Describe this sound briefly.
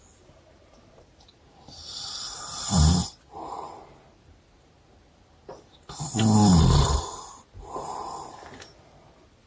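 A man snoring in his sleep, picked up by a phone inside a truck cab.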